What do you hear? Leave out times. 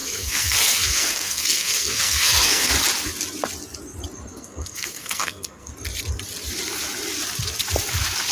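Ripe rice plants rustling as someone pushes through the dry stalks on foot.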